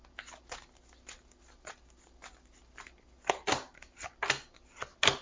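Tarot cards being drawn from the deck and laid down on a table: a run of light, irregular card clicks and snaps, with a few sharper ones in the second half.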